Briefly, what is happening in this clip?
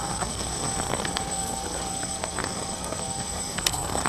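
CAP 232 model airplane's motor and propeller, heard from on board.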